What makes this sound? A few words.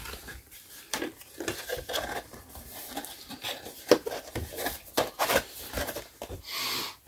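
card packaging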